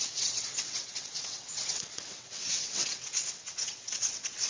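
Footsteps rustling and crunching through dry fallen leaves, uneven and irregular, with one sharp click about two seconds in.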